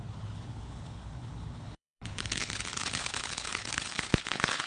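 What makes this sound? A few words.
firework fountain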